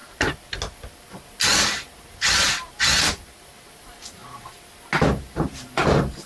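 Screwdriver work on a laptop's screen bezel: a few clicks, then three short rasping bursts around one and a half to two and a half seconds in, then knocks and clicks as the tool is handled and set down on a wooden desk, the loudest near the end.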